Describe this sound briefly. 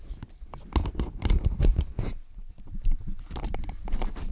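Handling noise from a handheld camera being turned around and adjusted: an irregular string of knocks, rubbing and scraping on the microphone over a low rumble.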